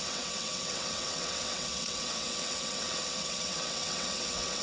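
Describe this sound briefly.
TIG welding arc on stainless steel.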